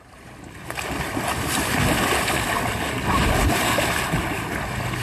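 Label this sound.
canoe splashing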